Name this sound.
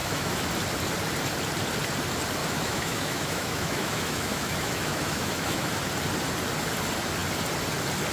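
rushing noise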